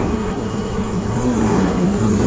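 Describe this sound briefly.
Riding noise of a Hero scooter on the move: its small engine running under a steady rush of wind and road noise.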